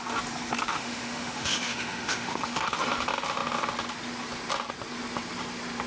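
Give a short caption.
Metal spoon clicking and scraping against a greased metal Bundt pan as thick cake batter is spread in it.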